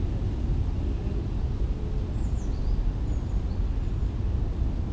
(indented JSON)
{
  "title": "Berlin, Tempelhofer Feld - under a tree, wind",
  "date": "2019-10-25 16:50:00",
  "description": "just sitting behind a little house, on the floor, under a tree, listening to the wind and a few leaves falling down\n(SD702, SL502ORTF)",
  "latitude": "52.48",
  "longitude": "13.41",
  "altitude": "47",
  "timezone": "Europe/Berlin"
}